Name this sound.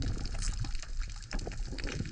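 underwater ambience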